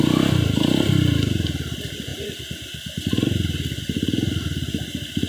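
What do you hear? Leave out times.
Trail dirt bike's engine running at low revs in rapid pulses, swelling and easing several times with the throttle as the bike is worked across, over the steady rush of a stream.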